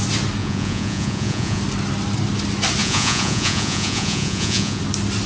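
Steady low machine hum with a constant background noise, with a couple of faint brief rustles.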